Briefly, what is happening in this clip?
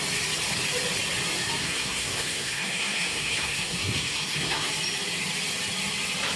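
Bulleid unrebuilt West Country Pacific steam locomotive 34007 'Wadebridge': a steady hiss of steam.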